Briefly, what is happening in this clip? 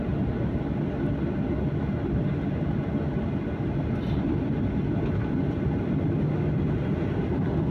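Cabin noise of a Boeing 737-800 taxiing, heard from inside the cabin: a steady low rumble with faint steady whine tones from its CFM56 engines at taxi power.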